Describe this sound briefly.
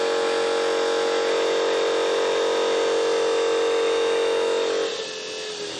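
Watersnake T18 electric trolling motor running with its propeller in open air, a loud steady whine.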